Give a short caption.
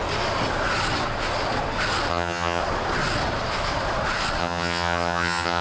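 John Deere 6155R tractor's six-cylinder diesel engine running steadily under way, heard inside the cab, pulling a baler-wrapper.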